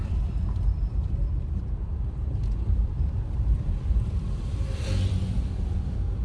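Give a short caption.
Low, steady rumble of a car driving slowly on a road, engine and tyre noise together.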